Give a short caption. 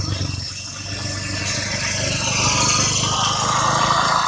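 Insects, crickets or cicadas, trill steadily at a high pitch in the trees.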